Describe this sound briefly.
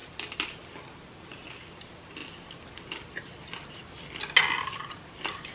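A person chewing a chicken-and-vegetable gyoza dumpling.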